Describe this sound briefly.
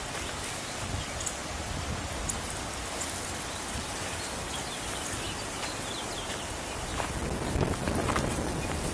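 Outdoor background noise on a handheld camcorder: a steady low rumble.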